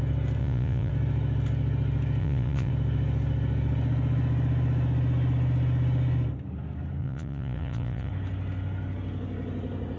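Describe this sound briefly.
Big-block Chevy 454 (7.4 L) V8 running under way, heard from inside the truck's cab, loud because the exhaust is cut open before the catalytic converter.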